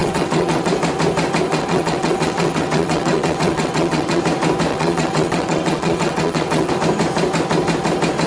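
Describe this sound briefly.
CNY E900 computerized embroidery machine stitching out a test design, its needle going in a fast, steady rhythm of strokes without stopping.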